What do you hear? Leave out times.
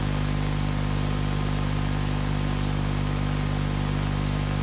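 Steady static hiss with a constant low electrical hum, unchanging throughout.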